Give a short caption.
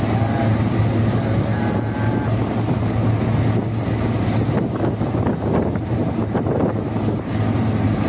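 Steady drone of engine and tyre noise inside the cabin of a car driving at speed on a highway.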